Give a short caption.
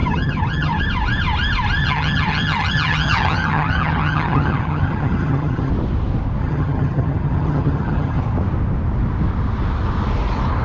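Steady low road and wind rumble from a moving vehicle.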